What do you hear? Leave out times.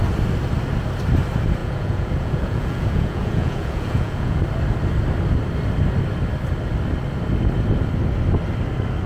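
Motorcycle riding in town traffic: a steady low wind rumble on the microphone mixed with engine sound from the bike and nearby vehicles, swelling in pitch a few times.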